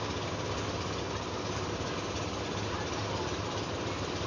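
A steady, loud engine hum with continuous noise over it, unchanging throughout.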